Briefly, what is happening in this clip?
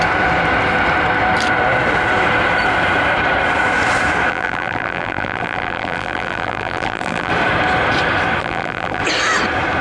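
Jet engines of an aircraft on approach: a steady rushing noise with a steady high whine on top.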